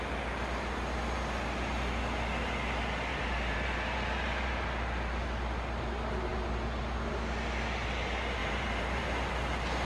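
Steady machinery noise inside a tunnel under construction: a continuous low hum under an even roar, with no change throughout.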